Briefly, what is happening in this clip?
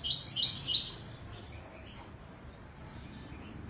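Moroccan 'widani' European goldfinch singing.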